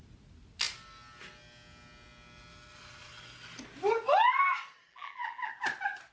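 Electric beard trimmer buzzing steadily while shaving off a sleeping man's beard, with a click about half a second in; the buzz cuts off just under four and a half seconds in. As it stops comes a loud voice cry that rises and falls, then several short, high-pitched voice sounds.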